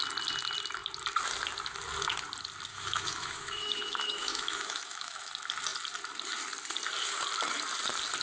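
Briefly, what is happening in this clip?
Whole peeled boiled eggs, coated in turmeric, sizzling in hot oil in a kadhai as they shallow-fry.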